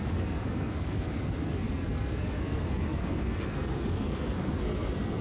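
Steady rush of a fast mountain river, an even, unbroken noise with a heavy low rumble.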